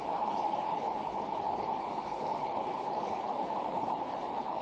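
Steady, even rush of air-conditioning noise, with no tone or break.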